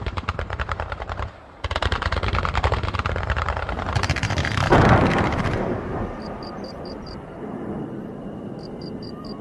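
Firecrackers going off in a rapid, dense chain of cracks like a machine gun, broken by a brief pause near one and a half seconds in. One loud bang comes about four and a half seconds in, and then the crackling dies away.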